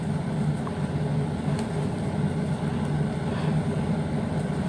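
Steady low background hum, with a couple of faint small clicks.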